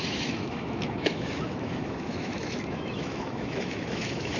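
Steady beach ambience: the wash of ocean surf with wind buffeting the microphone, and a single sharp click just over a second in.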